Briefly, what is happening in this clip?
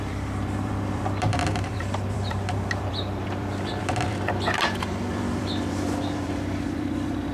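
KLH Model 20 record changer running with a steady motor hum.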